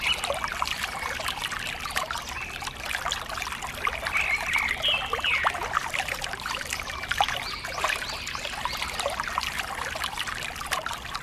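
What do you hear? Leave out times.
Water pouring from a small spout of a miniature pump into a shallow model pool, a steady trickle and splash.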